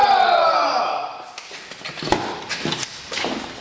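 A man's drawn-out 'ohh' exclamation, falling in pitch over about a second, followed by a few sharp light taps.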